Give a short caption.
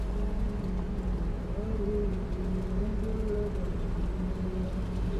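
Car driving on a rough mountain road, heard from inside the cabin: steady engine drone over heavy road rumble, the engine note shifting slightly up and down.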